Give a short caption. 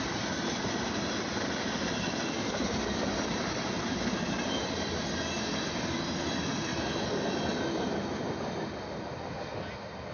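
Freight train of tank cars and hoppers rolling through a road crossing: a loud, steady rush of wheels on rail.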